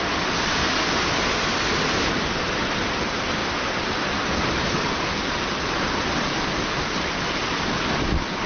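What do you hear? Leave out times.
Steady loud rush of water, a waterfall or fast stream. A brief bump comes late on.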